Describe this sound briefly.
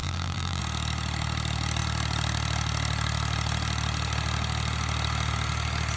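Al Ghazi 65 HP tractor's diesel engine running steadily under load while pulling a rotavator through dry soil.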